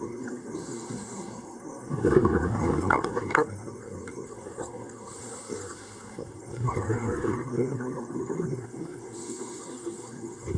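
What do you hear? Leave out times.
Underwater recording of scuba divers breathing through their regulators: a steady low water noise.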